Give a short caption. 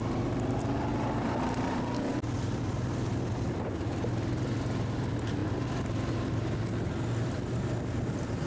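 Four-wheeler ATV engine running steadily, heard from on board while riding a dirt trail.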